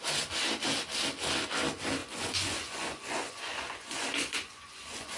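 Hand saw blade drawn back and forth through the meat and bone of a butchered carcass, a rasping stroke about three times a second, pausing briefly near the end.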